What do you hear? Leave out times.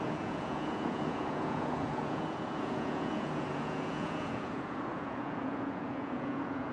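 Steady, loud rumble of vehicle engines and traffic.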